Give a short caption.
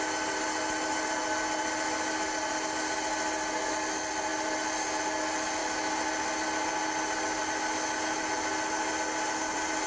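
Woodworking bandsaw running with a steady hum and whine while its blade cuts a curve in a board in short straight segments.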